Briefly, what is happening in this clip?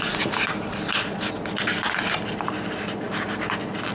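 A paper origami boat being folded and creased by hand.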